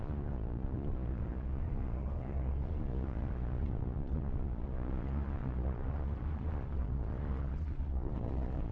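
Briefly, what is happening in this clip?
Steady heavy wind buffeting on an action camera's microphone while riding fast downhill, mixed with the scraping rush of the snowboard over packed snow.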